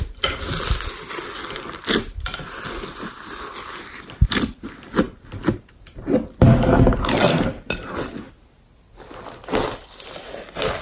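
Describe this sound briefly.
Blue slime mixed with foam beads being pressed, squeezed and stretched by hand, giving irregular sticky crackles, pops and crunches with short pauses.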